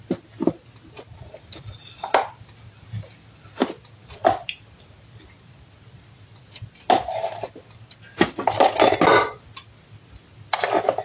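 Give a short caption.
Handling noise in the kitchen: sparse faint clicks and knocks.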